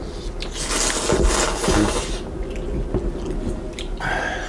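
A person slurping and chewing kimchi ramen noodles: a long slurp about a second in, a shorter one near the end, and wet chewing between.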